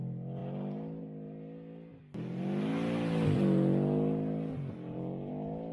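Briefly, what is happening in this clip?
Subaru WRX GC's turbocharged flat-four engine revving, the pitch rising and falling through several runs that start abruptly.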